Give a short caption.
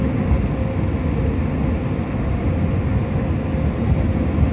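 Deutsche Bahn Intercity train rolling past, a steady rumble of wheels on rail.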